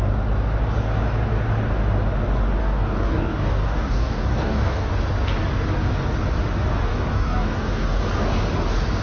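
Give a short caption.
Steady low mechanical rumble and hum of background noise.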